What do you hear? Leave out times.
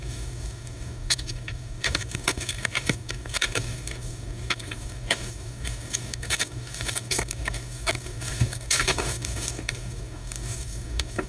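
Sharp clicks and snaps of a OnePlus 3T smartphone being gripped and pried apart by hand, its display assembly unclipping from the frame.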